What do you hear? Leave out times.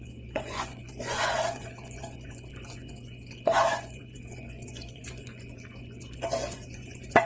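A wooden spatula knocks and scrapes now and then against a kadai as paneer cubes are tipped into thick simmering gravy and stirred in. The knocks come as scattered single strikes.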